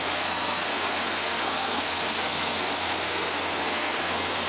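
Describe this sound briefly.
Sand dredge's engine and pump running steadily, a constant low hum under the loud rushing of sand-laden water pumped out through the discharge pipe.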